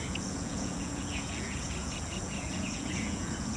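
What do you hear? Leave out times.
Forest ambience: a steady high insect drone with scattered short bird chirps and calls, and a few sharp clicks.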